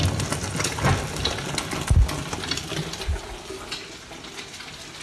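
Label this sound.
frying pan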